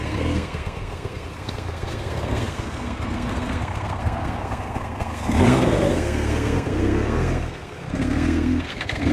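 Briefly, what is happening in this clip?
Enduro dirt bike engines revving hard on a hill climb, the pitch rising and falling again and again as the throttle is worked.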